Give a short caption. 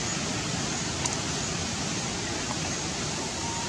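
Steady rushing outdoor background noise.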